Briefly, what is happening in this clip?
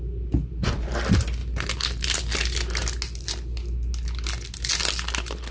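A foil trading-card booster pack wrapper being crinkled and torn open by hand.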